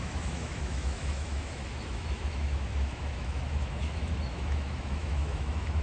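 City street ambience: a steady low rumble under an even hiss, with no distinct events standing out.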